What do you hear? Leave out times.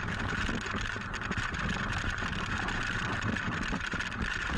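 Wooden toboggan sliding downhill over packed snow: a steady rushing, scraping noise from the runners on the snow, mixed with the rush of air past the sled-mounted microphone.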